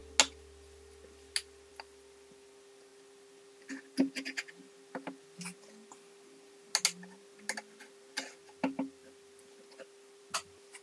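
Irregular light clicks and knocks of plywood panels and aluminium linear rails and bearing blocks being handled and fitted together on a workbench.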